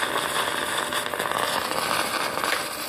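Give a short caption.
TIG welding arc burning on steel plate under an automatic carriage.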